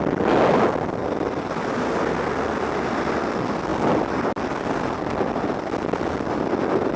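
Airflow rushing across a skydiver's camera microphone at high airspeed, a dense, steady roar of wind noise with a louder surge about half a second in.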